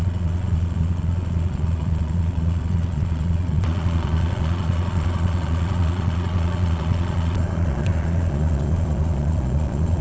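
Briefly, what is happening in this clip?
A small passenger ferry's engine running steadily under way, a deep even hum.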